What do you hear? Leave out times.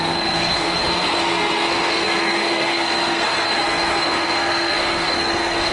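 Steady whine of a jet turbine on a flight line: a rushing noise with a high tone on top.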